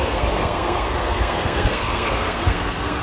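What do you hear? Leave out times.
Steady low rumble with a hiss over it, even throughout and with no distinct events.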